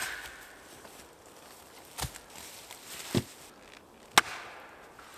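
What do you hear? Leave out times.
Axe chopping into a felled birch log: about nine sharp blows at uneven intervals.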